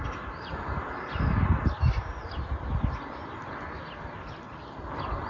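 Dawn outdoor ambience: small birds chirping again and again, faint, over a low rumble.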